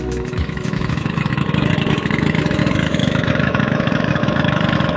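Motorized outrigger boat's engine running steadily with a fast, even throb, growing a little louder over the first second or two.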